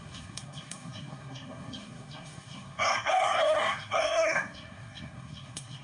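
A rooster crows once, a drawn-out two-part call about two and a half seconds in, over a run of short, quick ticks.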